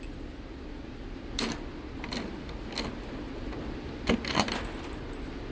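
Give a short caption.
Scattered metallic clicks and taps of a rifle suppressor being handled and fitted to the muzzle of a bolt-action rifle, over a faint steady background hum.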